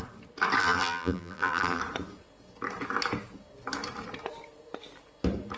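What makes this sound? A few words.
soybeans pouring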